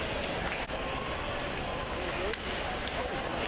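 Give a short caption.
Ballpark crowd chatter: a steady murmur of many voices from the stands.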